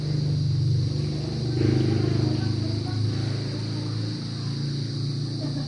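Steady low background hum with a thin, constant high-pitched whine above it.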